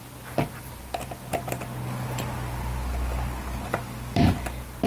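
Plastic K'nex rods and connectors clicking and tapping as they are handled and pushed together, a scatter of small clicks with a sharper snap about four seconds in and another just before the end.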